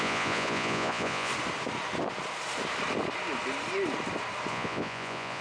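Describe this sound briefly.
Street traffic ambience.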